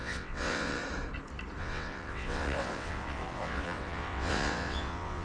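A man breathing hard in and out, a few heavy breaths, from the strain of playing a hooked carp on a rod.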